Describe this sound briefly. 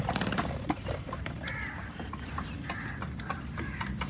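Chicks and budgerigars chirping in small short calls, with plastic-bag rustling and light knocks as they are let into a wire cage.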